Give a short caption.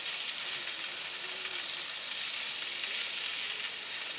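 Crushed-rock ballast pouring from a tipping ballast truck onto the railway track in a steady rushing hiss as the truck creeps along, with a faint low engine hum beneath.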